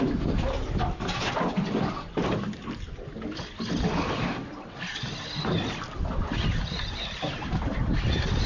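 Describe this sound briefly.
Gusty wind buffeting the microphone, rising and falling unevenly, on an open boat at sea, with muffled voices underneath.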